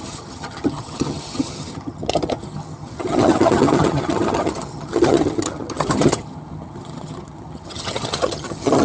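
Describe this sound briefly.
Fantail pigeons cooing in uneven bursts, with flurries of wing flapping and splashing from a pigeon bathing in a tub of water.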